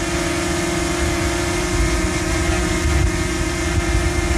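DJI Mini 2 quadcopter hovering a few feet away: its propellers make a steady, even hum.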